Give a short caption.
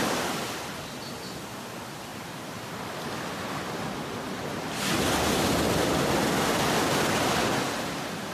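Ocean surf: waves washing in and drawing back.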